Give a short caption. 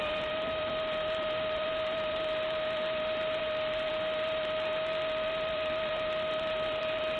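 Electric motor and fan of a foam RC F-18 jet running on a 4S LiPo pack, heard from a camera on board in flight.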